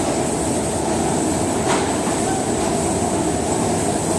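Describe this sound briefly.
Steady din of seafood processing-plant machinery, with a constant high whine running through it and a few faint knocks.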